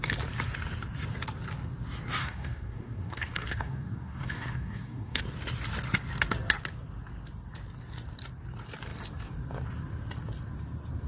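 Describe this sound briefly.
Wooden paddle stirring a crawfish boil in a large aluminium pot: scattered light knocks and scrapes over a low steady rumble.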